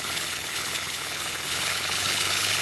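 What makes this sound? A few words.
model engine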